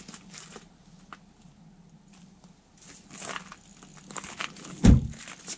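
Rustling of an insulated snowsuit and crunching snow as an ice angler handles his line and rod to bring up a hooked fish, with scattered small clicks. There is one brief low thump about five seconds in.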